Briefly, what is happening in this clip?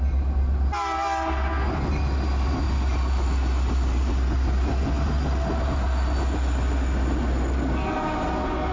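BNSF diesel freight locomotive's horn sounding the grade-crossing warning: two long blasts, a short one and a final long one.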